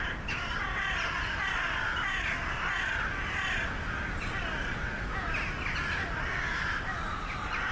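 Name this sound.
crow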